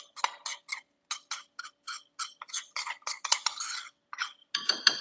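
Metal spoon scraping and tapping against the inside of a bowl while scooping out thick batter: a quick, uneven series of short scrapes and clinks, about three a second, with a louder clatter near the end.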